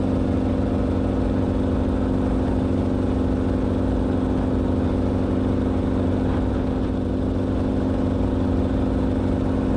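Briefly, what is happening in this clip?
Enstrom helicopter's engine and rotor drone heard from inside the cabin: a steady hum over a low rumble, holding level in cruise flight.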